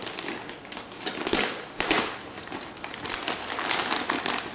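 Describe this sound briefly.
Gift wrapping paper being torn and crinkled by a small child's hands as a present is unwrapped, in irregular rustling bursts.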